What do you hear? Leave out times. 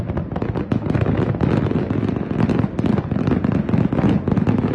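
Fireworks display.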